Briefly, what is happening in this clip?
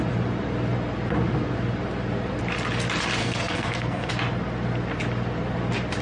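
Metal spatula knocking a few times against a paper cup and the steel cold plate while ice cream rolls are pressed into the cup, the first knock the loudest.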